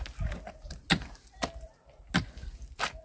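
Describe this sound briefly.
Long-handled shovel and pick digging and scraping in stony soil and rubble: irregular sharp knocks and cracks of metal striking stone.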